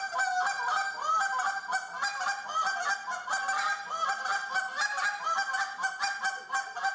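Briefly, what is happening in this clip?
A hand-held goose call blown to imitate Canada geese.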